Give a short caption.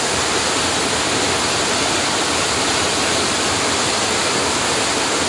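Waterfall pouring steadily into a rocky plunge pool: an even, unbroken rush of falling water.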